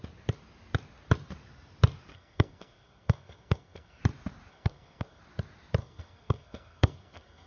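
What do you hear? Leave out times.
A football kept up in keepie-uppies, bounced repeatedly off the feet and thighs.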